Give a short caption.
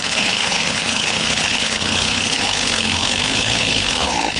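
Two-stroke chainsaw running and cutting into log rafters, its engine revved up and down repeatedly.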